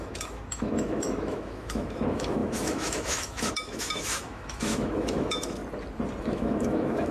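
Wooden chopsticks clicking and scraping against a ceramic bowl as the last scraps of food are scooped up: a run of short, irregular clicks.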